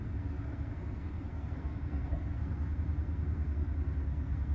From compartment, arrival in station, people embarking and departure
Capturé du compartiment. Arrivée en gare, voix de passagers et départ